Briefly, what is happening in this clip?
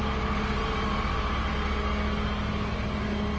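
Rollback tow truck's engine running steadily.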